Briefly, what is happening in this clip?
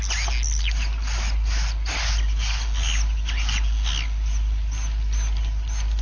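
A colony of swiftlets chirping.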